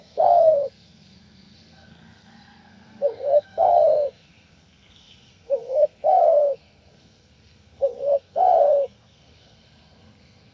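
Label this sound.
dove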